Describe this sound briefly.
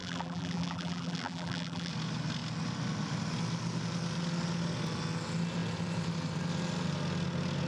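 CVR(T) Spartan FV103 tracked armoured personnel carrier driving past, its engine running loudly with the pitch drifting up and down.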